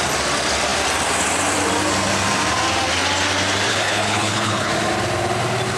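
Honda Gold Wing touring motorcycle engine running steadily, its note rising and falling gently.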